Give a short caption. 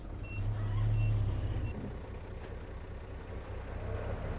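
Bulldozer's diesel engine working, its low drone swelling and easing with the load.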